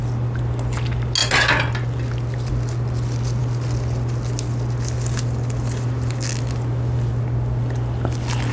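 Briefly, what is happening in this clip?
Eating a lettuce wrap of pork.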